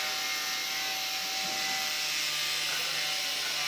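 Handheld electric sander running steadily against a wooden door panel: an even motor hum with the rasp of sandpaper on wood.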